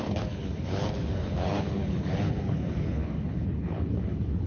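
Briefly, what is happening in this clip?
Motorcycle engines in a dense stream of traffic riding past, with a steady low rumble. Several times the engine pitch rises and falls as bikes pass or rev.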